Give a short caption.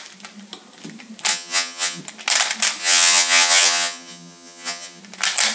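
A plastic Rubik's Cube's layers being turned rapidly by hand: bursts of quick clacking and clicking broken by short pauses.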